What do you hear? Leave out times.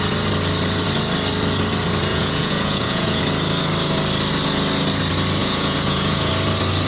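Outrigger boat's engine running steadily while under way.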